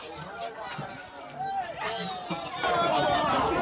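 Several people talking and calling out over each other outdoors, with street noise underneath; the voices get louder about three seconds in.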